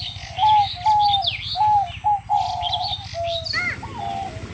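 Birds calling: a run of short whistled notes repeated about every half second, with quicker, higher chirps and twitters over them.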